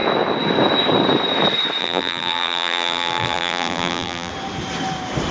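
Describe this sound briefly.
Tupolev Tu-134's two rear-mounted Soloviev D-30 turbofan engines on landing approach.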